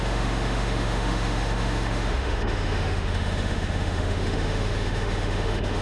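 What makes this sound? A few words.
engine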